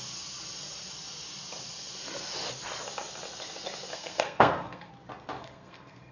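Steam hissing steadily out of a pressure cooker's vent as the whistle weight is held up to let the pressure out; the cooker is still pressurised, which keeps the lid locked shut. About four seconds in comes a sharp metal knock, then the hiss dies away, leaving a few small clicks.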